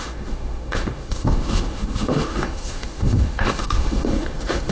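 Stainless steel water bottle rolled back and forth over tortilla dough on a cutting board, used as a rolling pin: a soft rubbing and rolling sound broken by irregular light knocks and taps.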